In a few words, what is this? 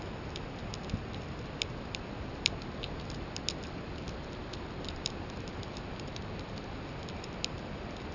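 underwater clicking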